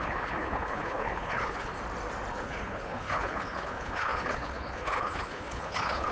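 Thoroughbred racehorse trotting on a dirt track: a beat of hoof and breath noise about once a second over a steady background hiss.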